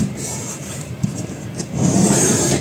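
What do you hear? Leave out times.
A sheet of printer paper being folded and creased by hand, fingers rubbing and sliding along the folds with scattered light taps.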